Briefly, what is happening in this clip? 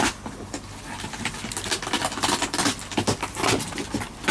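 Kitten eating dry kibble from a paper bowl.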